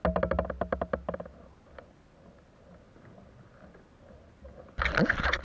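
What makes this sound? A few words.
kayak paddle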